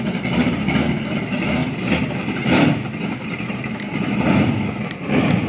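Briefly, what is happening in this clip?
Small-block Chevrolet V8 of over 400 cubic inches in a short-bed Chevy Silverado pickup, running as it warms up from cold.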